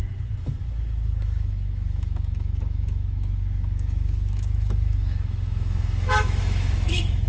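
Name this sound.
car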